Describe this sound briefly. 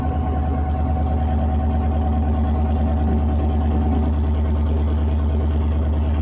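Class 66 diesel-electric locomotive's EMD two-stroke V12 engine running steadily, heard from inside the cab.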